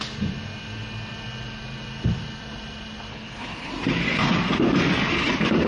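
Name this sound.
RC car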